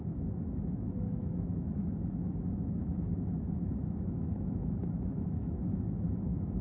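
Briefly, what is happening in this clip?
Jet airliner engines at takeoff power heard from inside the cabin, a steady low rumble during the takeoff and initial climb.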